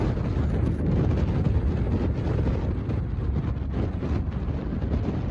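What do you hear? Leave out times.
Loud rumbling noise of a car on the move, with wind buffeting the microphone.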